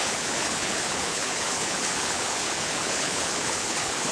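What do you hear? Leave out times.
Waterfall and the boulder-strewn stream below it: a steady, even rush of falling and running water.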